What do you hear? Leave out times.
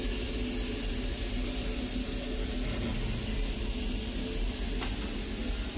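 Steam locomotive standing with steam up: a steady hiss over a constant low hum, with no chuffing.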